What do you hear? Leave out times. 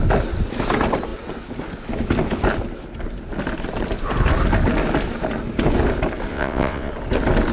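Mountain bike descending a rough, rocky trail: wind rumbles on the microphone while the tyres grind over stones and the bike rattles with frequent knocks.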